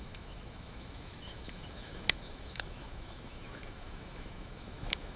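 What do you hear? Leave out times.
Woodland ambience: a faint steady hiss with faint bird chirps. About six sharp clicks come at irregular intervals.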